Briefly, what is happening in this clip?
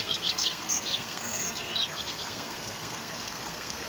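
Waterfall rushing steadily.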